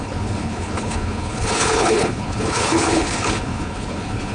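Plywood scraping and sliding against plywood as a cut-out hexagon piece is worked loose from its opening: two rough scrapes, about one and a half seconds in and again about a second later, over a steady low hum.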